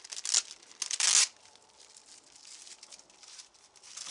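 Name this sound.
plastic bag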